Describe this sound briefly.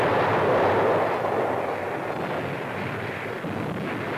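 Bombardment explosions.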